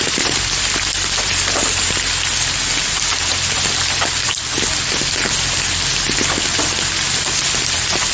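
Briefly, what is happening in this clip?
Steady rain: an even hiss with many separate drops ticking sharply close by, over a faint low rumble.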